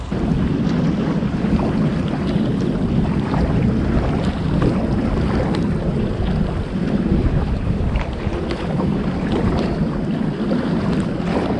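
Steady wind noise buffeting the microphone in heavy rain, louder from just after the start, with many small sharp ticks of raindrops striking close by.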